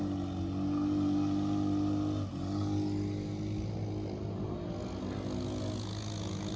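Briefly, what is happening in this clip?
ATV engines running and revving in deep creek water.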